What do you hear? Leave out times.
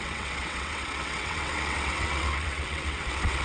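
Rental go-kart running at speed around an indoor track, heard from a camera mounted on the kart: a steady drone of motor and tyres over a low rumble.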